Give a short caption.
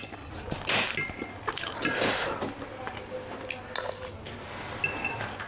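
Metal fork and spoon scraping and clinking against a ceramic plate as the last spaghetti is gathered up, in a run of irregular clinks and scrapes.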